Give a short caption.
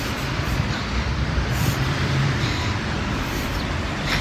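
Street traffic noise: a steady wash of passing vehicles.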